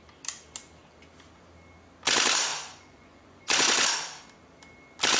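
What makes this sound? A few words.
airsoft rifle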